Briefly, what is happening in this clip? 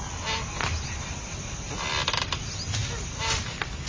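Swing creaking at its wooden crossbar as a child swings, scattered clicks and creaks, over a steady high insect drone with a few short bird chirps.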